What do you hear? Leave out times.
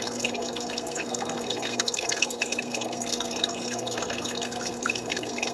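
Aquarium water trickling and dripping steadily, with many small irregular drips, under a steady low hum.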